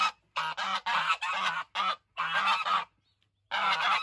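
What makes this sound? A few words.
goose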